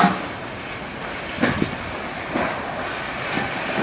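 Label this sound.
steam locomotive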